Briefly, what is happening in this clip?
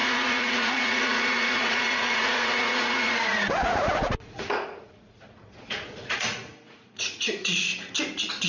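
Electric blender running steadily with a constant high whine, grinding garlic and shallots.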